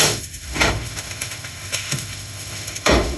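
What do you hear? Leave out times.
Kitchen clatter: about five sharp knocks of a plastic spoon and a plastic measuring cup against a skillet and stovetop.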